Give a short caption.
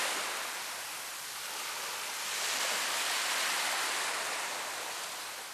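Small waves breaking and washing up a sandy beach.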